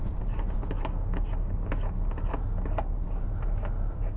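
Wrench tightening the nut on a brass thru-hull fitting bedded in sealant, making a run of irregular clicks.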